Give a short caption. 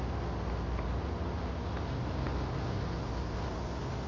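Steady low rumble with an even hiss, outdoor background noise picked up by a handheld camera's microphone on the move, with a few faint ticks.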